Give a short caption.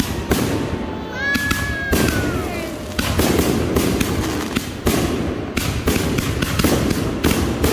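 Consumer aerial fireworks going off in quick succession.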